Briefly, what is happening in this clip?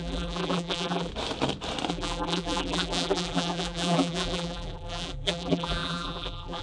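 Foil-faced bubble insulation crinkling and crackling as it is cut and handled, a steady run of small crackles.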